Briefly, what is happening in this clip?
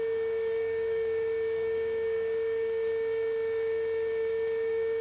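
Steady engine drone of a PiperSport's Rotax 912 at low taxi power, heard through the cockpit intercom as one held whining pitch with fainter overtones.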